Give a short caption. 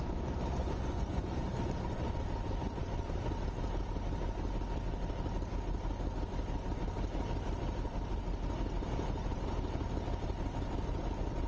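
Aircraft engine and propeller of a replica Spirit of St. Louis running steadily, heard from inside the fabric-covered cabin.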